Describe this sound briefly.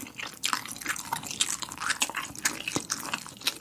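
Close-miked eating of a soft egg-and-rice dish with sauce: it starts quietly with a knife and fork cutting into it.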